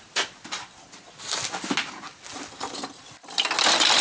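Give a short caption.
Irregular knocks and clatters of hard objects being handled.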